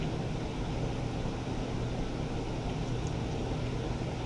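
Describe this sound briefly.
Steady low mechanical hum.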